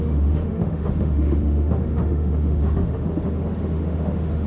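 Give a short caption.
Volvo excavator's diesel engine running steadily under load, heard close up from the machine, with scattered knocks and clanks.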